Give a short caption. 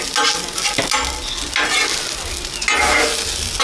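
Shredded hash browns sizzling on a Blackstone flat-top griddle while a metal spatula scrapes and taps against the steel plate, making many sharp, irregular clicks over the frying.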